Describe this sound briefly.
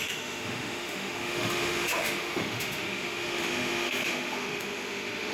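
Automatic juice filling machine running.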